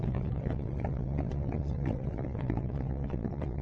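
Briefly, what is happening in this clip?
Many booted feet running and tramping on a paved street: a dense, irregular patter of footfalls over street noise.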